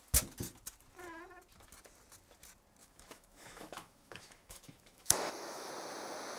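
A few scattered knocks and clicks, then about five seconds in a handheld butane torch lights with a click and hisses steadily.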